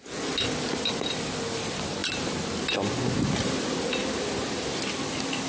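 Scattered light clicks and taps of sticks and plastic as hands set the stick trigger of a plastic basket bird trap, the sharpest about half a second in.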